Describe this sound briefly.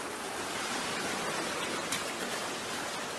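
Muddy floodwater rushing down a village street, a steady, even rush of water.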